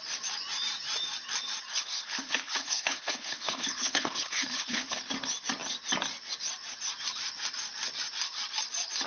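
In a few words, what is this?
knife sharpener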